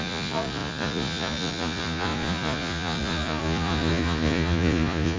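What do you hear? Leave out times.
Union Pacific Big Boy No. 4014, a 4-8-8-4 articulated steam locomotive, passing close by: a rapid, continuous clanking of its rods and wheels over the rails, over a steady high hiss.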